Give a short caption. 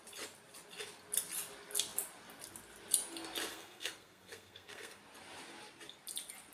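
Close-up eating sounds: chewing and mouth noises, with a metal spoon clinking and scraping in a bowl of meatball soup. Irregular short clicks and knocks throughout.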